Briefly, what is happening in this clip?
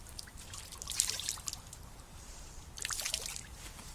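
Water trickling and splashing in three short bursts, over a steady low wind rumble on the microphone.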